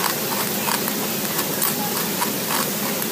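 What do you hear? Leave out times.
Dwarf Hotot rabbit chewing chopped greens and carrots.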